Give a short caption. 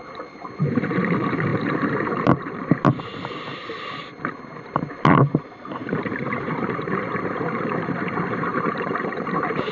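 Scuba regulator breathing underwater.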